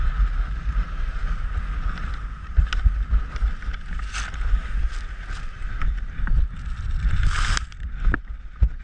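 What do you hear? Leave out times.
Wind buffeting a helmet-mounted action camera's microphone, with skis scraping over snow as the skier tumbles in a fall.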